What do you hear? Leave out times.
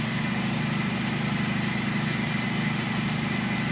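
Motor-driven mincer-style grinding machine running steadily while grinding fried peanuts and red chilies into pecel peanut paste: a constant low hum with a thin steady whine above it.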